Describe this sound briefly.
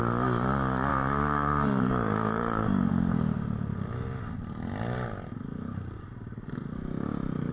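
Dirt bike engine revving up and easing off again and again as it is ridden over a rough dirt track, its pitch climbing and dropping with the throttle.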